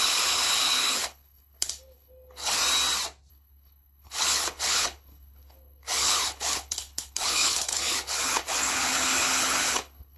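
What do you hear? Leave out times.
Parkside PABS 20-Li F7 20-volt cordless drill-driver running free in the air in repeated trigger bursts. It starts with a few short spurts.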